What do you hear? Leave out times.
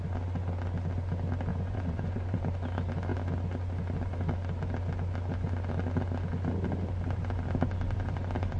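Thunderstorm ambience.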